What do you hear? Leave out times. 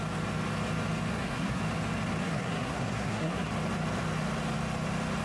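Engine drone and a grain auger running while loading peas into a B-train grain trailer.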